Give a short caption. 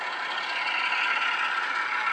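Class 08 shunter diesel engine sound from an ESU LokSound decoder, playing through a model locomotive's small speaker.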